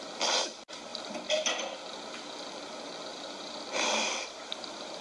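A woman crying without words: three short, sharp sniffling breaths, about half a second in, at about a second and a half, and at about four seconds, over a steady background hiss.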